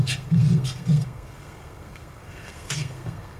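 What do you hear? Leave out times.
Razor blade scraping calcium deposits, softened with vinegar, off aquarium glass: a few short, separate scrapes with pauses between them.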